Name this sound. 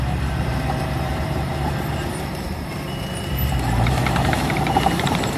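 bulldozer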